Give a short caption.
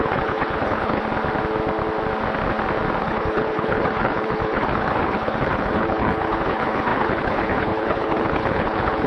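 Onboard sound of a radio-controlled ASW28 model glider in powered flight: a steady rush of wind over the airframe with the hum of its spinning propeller and motor.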